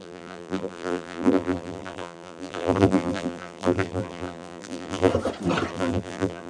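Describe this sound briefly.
A basset hound and a labradoodle play-fighting, panting.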